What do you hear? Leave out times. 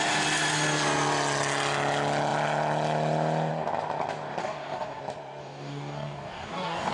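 Mitsubishi Lancer Evolution X rally car's turbocharged four-cylinder engine under hard load through tight bends, the revs climbing and falling with each gear change and corner.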